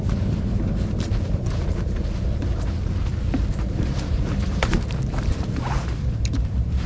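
Wind buffeting a chest-mounted GoPro's microphone, a steady low rumble, with scattered light clicks and knocks over it.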